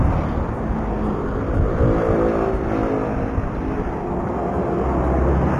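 Road traffic: motor vehicles passing close by, one swelling and fading about one and a half to three and a half seconds in, then a vehicle engine running steadily close by from about four and a half seconds in.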